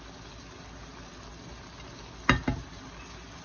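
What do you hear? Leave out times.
Meatball and vegetable sauce simmering in a frying pan, a steady bubbling hiss.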